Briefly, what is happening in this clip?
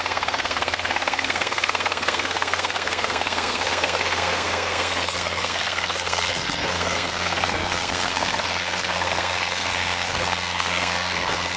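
Helicopter running steadily.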